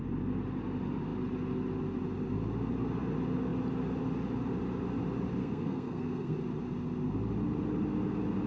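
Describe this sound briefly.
JCB 3DX backhoe loader's diesel engine working hard as the machine ploughs through shallow river water, with water splashing around the wheels and bucket.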